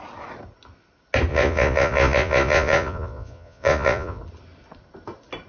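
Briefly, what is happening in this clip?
Wooden spatula knocking and scraping against a non-stick pan of thick carrot kheer.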